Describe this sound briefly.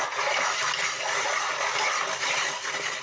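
A warm grey Faber-Castell Polychromos coloured pencil being sharpened in a pencil sharpener.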